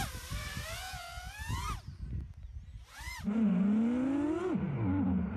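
FPV racing quadcopter's brushless motors whining, the pitch rising and falling with the throttle as it lifts off and flies low. After a cut about three seconds in, the motors are heard as a lower, wavering drone that dips and climbs with the throttle.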